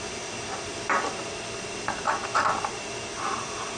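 A few light clicks and taps of small plastic 3D-printed pieces being handled on a tabletop: one about a second in, two close together past the middle, then a soft rustle near the end, over a faint steady hiss.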